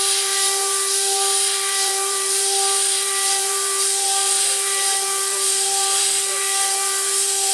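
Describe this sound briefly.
High-speed CNC router spindle at 24,000 RPM driving a 6 mm three-flute end mill through 6060 aluminium on an adaptive toolpath: a steady high whine with even overtones. Over it runs a constant hiss from the mist coolant spray and the cutting.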